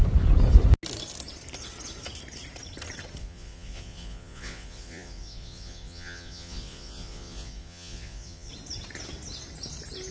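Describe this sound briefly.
Wind rumbling on the microphone.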